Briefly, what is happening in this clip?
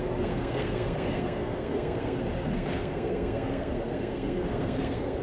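Suburban train running steadily, heard from inside its rear vestibule: a continuous rumble with a steady hum.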